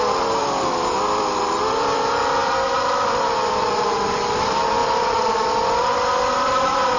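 DYS BE1806 2300kv brushless motors of a 180-size FPV racing quadcopter spinning HQ 4045 bullnose props, heard through the onboard camera: a loud whine of several tones that rise and fall and cross each other as the motors speed up and slow down in flight, over a steady hiss.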